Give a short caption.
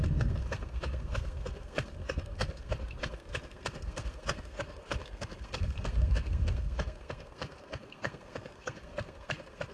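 Tractor front loader's engine running, with a fast, even ticking throughout.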